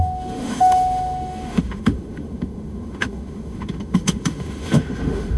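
Seatbelt reminder chime in a pickup truck, two pings on one steady pitch about a second apart, stopping as the belt is buckled with a sharp click. A few lighter clicks and rattles of the belt follow, and a low rumble starts near the end.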